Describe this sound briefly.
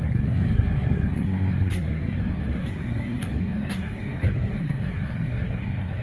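Street traffic: a steady low engine rumble from road vehicles.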